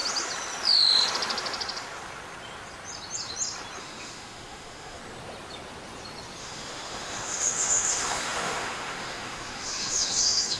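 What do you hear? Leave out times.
Nature ambience.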